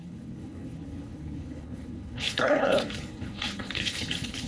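Yorkshire terrier puppy gives one short bark about two and a half seconds in, then light clicks and taps follow as it scampers across the hardwood floor.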